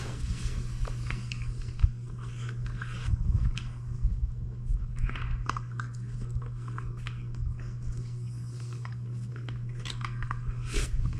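Wet mouth sounds of a man sucking on a large cinnamon hard-candy lollipop, with many small scattered clicks as the candy moves in his mouth. A steady low hum runs underneath.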